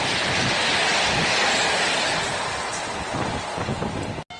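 Gatimaan Express passing at speed right beside the platform: a loud rushing noise of coaches and wheels on the rails, with wind buffeting the microphone. It eases off from about two and a half seconds in as the last coach goes by, then cuts off abruptly near the end.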